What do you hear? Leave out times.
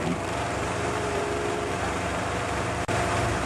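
Engine of a remote-controlled tracked house-moving machine running steadily under load as it pushes a modular home section.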